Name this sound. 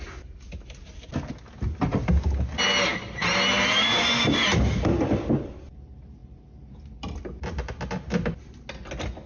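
power tool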